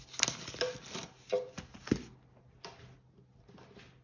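A plastic-wrapped rolled diamond-painting canvas being pulled out of its packaging tube and handled on a stone countertop: crinkly rustles and scrapes, and a soft knock about two seconds in, then faint handling.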